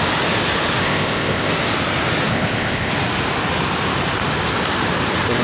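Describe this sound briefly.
Steady rushing noise of wind on the microphone.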